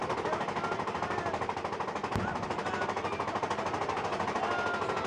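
Big Thunder Mountain Railroad coaster train clattering along the track, a fast, even run of rattling clicks. One sharp bang cuts through about two and a half seconds in.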